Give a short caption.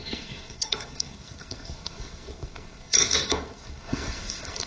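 Steel parts of a South Bend lathe's gear bracket being handled and fitted back together by hand: irregular clinks and clanks of metal on metal.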